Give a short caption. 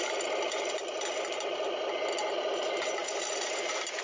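Simulated diesel engine sound from an RC model truck's sound module, played through its small onboard speaker, as the radio-controlled tipper truck drives up a gravel slope.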